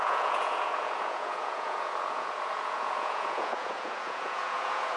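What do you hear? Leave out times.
Car on a city street: road and wind noise while moving.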